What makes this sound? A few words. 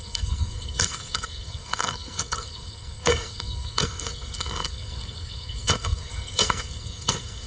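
hoe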